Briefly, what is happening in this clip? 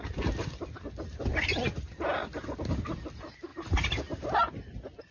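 Jungle fowl roosters clucking.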